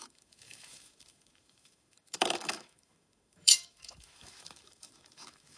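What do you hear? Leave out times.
Small metal clutch parts of a dirt bike (spring bolts, springs, the cover) being handled, giving irregular clicks and clinks, with crinkling of plastic sheeting underneath.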